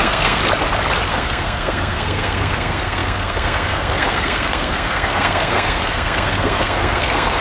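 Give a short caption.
Shallow salmon creek running steadily over stones, with occasional splashing of salmon struggling upstream through the shallows.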